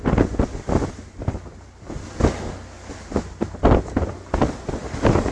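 Wind buffeting the microphone in irregular gusts over a low steady rumble, on a boat's open deck in rough seas.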